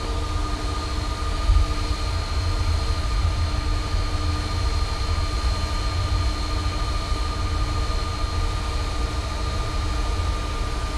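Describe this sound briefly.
Airbus A330 jet engines at taxi idle heard inside the flight deck.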